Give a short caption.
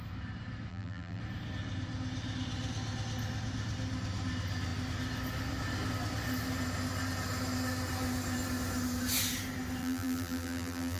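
Canadian Pacific diesel freight locomotives approaching and passing, their engines running in a low, steady drone that grows steadily louder as the train nears.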